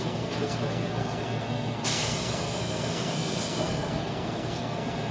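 Nishitetsu electric train standing at a station platform, heard from inside the car: a steady low hum of its onboard equipment, with a hiss of compressed air lasting about two seconds from a little past one and a half seconds in.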